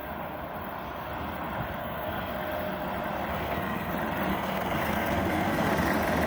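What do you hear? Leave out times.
3ES5K 'Ermak' three-section electric freight locomotive approaching and passing with a loaded freight train.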